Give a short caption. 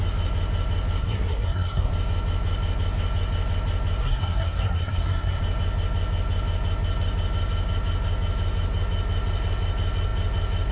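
Diesel locomotive engine idling steadily, a fast low beat with a steady high-pitched whine over it.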